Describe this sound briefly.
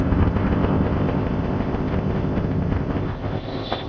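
Steady wind rush on the microphone of a moving motorcycle, with the motorcycle's engine and passing road traffic underneath.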